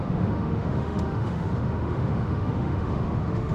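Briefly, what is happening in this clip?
Steady road and engine rumble heard inside the cabin of a moving car, without any change in pace.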